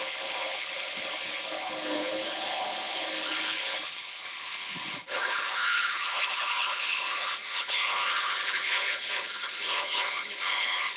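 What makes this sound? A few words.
jigsaw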